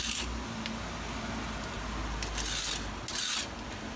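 Four short rasping, rubbing noises, each under half a second, over a low rumble.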